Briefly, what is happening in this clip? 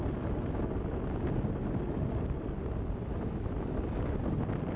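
Ice boat runners rumbling and hissing steadily over clear lake ice at speed, with wind buffeting the microphone.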